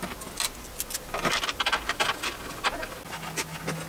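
Scattered sharp clicks and light metallic taps of small screws and washers being handled and worked by hand, with a quick cluster of clicks about one and a half to two seconds in.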